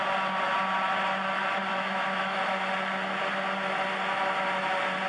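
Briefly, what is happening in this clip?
John Deere self-propelled forage harvester working in grass silage: engine running steadily under load with a constant whine from the chopping and blowing machinery as it picks up the swath and blows it into the trailer alongside.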